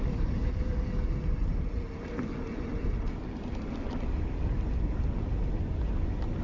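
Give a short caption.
Giant Trance mountain bike ridden down a dirt singletrack: wind rushing over the camera microphone with tyre rumble on dirt and frequent clicks and rattles from the bike over bumps.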